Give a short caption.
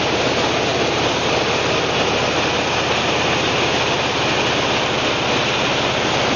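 5XZD-15AC grain cleaner and grader running, a steady, loud mechanical noise with grain pouring through its screens.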